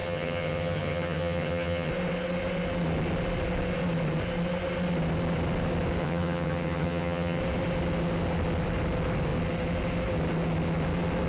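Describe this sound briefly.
Syma X5C quadcopter's small electric motors and propellers giving a loud, steady buzzing whine, heard close up through the drone's own onboard camera microphone, with only a slight waver in pitch as it holds its climb.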